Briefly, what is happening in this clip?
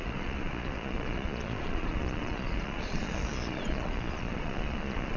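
Loud, steady outdoor rumble and rushing noise, heaviest in the low end, like distant traffic or an aircraft. A few faint bird chirps sound above it.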